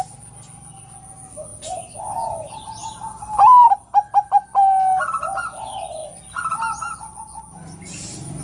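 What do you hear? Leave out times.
Zebra dove (perkutut) calling.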